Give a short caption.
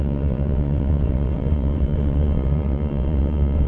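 Airbus A320's CFM56 jet engines at takeoff thrust, heard from inside the cabin during the takeoff roll and lift-off: a loud, steady rumble with several steady whining tones above it.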